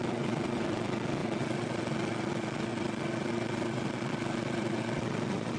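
An engine running steadily at idle, over the rush of water pouring over a weir.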